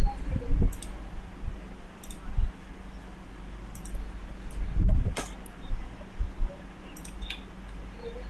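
Computer mouse clicks, one every second or two, with a few dull low thumps in between; the loudest is a thump followed by a sharp click about five seconds in.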